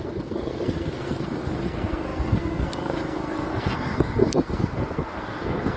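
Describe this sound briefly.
Wind buffeting the microphone over a steady low motor-vehicle rumble.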